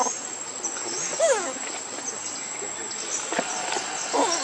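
Three faint, short gliding calls from macaques, the clearest about one and a half seconds in, over a steady high-pitched insect drone.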